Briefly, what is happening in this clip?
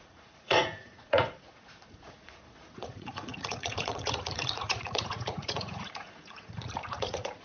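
Evaporated milk poured from a can into a saucepan of milk, the stream splashing in the milk.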